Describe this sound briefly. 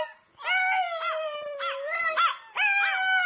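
A dog howling.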